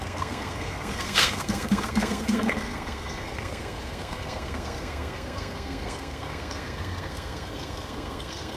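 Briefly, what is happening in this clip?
Water from a garden hose running into a plastic water tank as it fills, a steady trickling flow.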